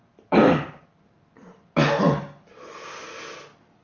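A man coughs hard twice, about a second and a half apart, then breathes out heavily, reacting to the burn of a very hot chilli sauce.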